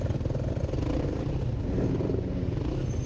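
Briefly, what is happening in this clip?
Dirt bike engine running as it is ridden, heard from the rider's own bike, its note wavering up and down with the throttle.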